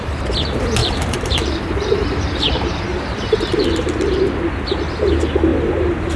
Maribor, Hitra Cesta - pidgeons and bells
hundred pidgeons on a concrete structure above the road, which disappears into a tunnel here.
(tech: SD702, Audio Technica BP4025)